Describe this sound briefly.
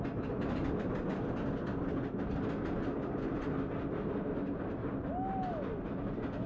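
Roller coaster train being hauled up a steep lift hill: a steady, dense mechanical rattle from the lift, with brief squeaks a few times.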